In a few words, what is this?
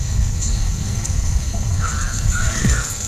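crow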